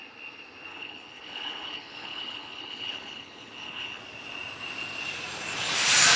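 A-10 Thunderbolt II's twin TF34 turbofan engines with a steady high whine as the jet lands and rolls past close by. It grows louder toward the end, peaks as the aircraft passes, then cuts off suddenly.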